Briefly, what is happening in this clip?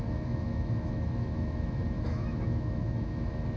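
Cabin noise inside a Boeing 737-800 climbing after takeoff: the steady roar of its CFM56-7B engines and the airflow, with a steady hum of several fixed tones.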